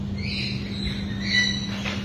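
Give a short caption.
Lories giving short, high squawks.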